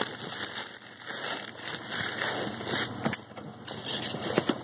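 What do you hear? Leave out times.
Packing material rustling and crinkling as a shipping box of beers is rummaged through.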